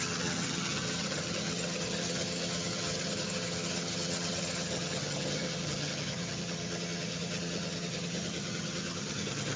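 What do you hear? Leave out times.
Freshly rebuilt 6.2-litre LT V8 in a 2017 GMC Sierra, with an upgraded camshaft, DOD delete, headers and high-flow Y-pipe, idling steadily just after its first start following the rebuild.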